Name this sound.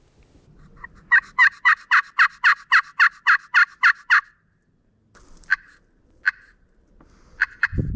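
turkey call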